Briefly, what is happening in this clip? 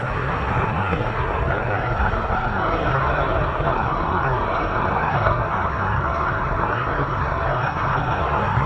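Boeing 737's jet engines running at taxi power: a steady rumble and roar.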